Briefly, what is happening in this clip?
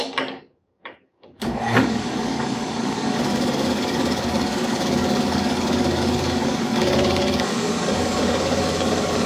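A few short clunks.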